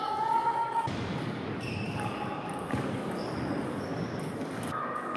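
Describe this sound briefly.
Table tennis ball ticking off the table and bats during play, over the babble of voices in a large, echoing sports hall.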